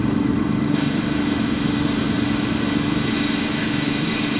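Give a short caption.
An engine runs steadily throughout while a truck tire is aired up through a compressed-air hose.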